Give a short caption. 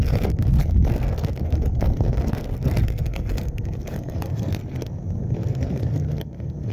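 Strong wind buffeting the microphone.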